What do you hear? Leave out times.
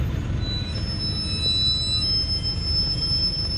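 Loaded Thaco Forland truck creeping down a steep dirt slope.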